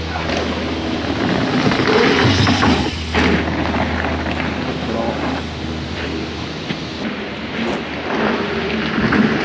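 Mountain bike riding over rough trail: tyres on dirt and roots with repeated knocks and chain and frame rattles over bumps, and wind noise on the microphone.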